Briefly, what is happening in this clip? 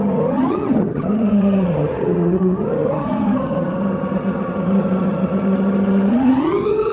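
Brushless motors (Dys Storm 2207, 2550 kV) of a 5-inch FPV racing quadcopter whining, the pitch rising and falling with the throttle.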